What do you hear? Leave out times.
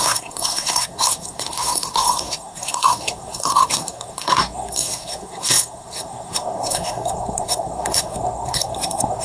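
Hands squishing and stretching glossy slime and squeezing glitter slime out of plastic bottles: irregular sticky clicks and pops.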